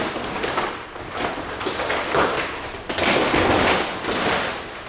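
Large plastic sheeting of an inflatable car capsule crinkling and rustling as it is pulled up and unfolded by hand, in several loud bursts.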